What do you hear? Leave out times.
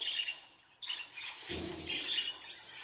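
Budgerigar chattering and warbling: a fast, near-continuous run of high chirps and squawks.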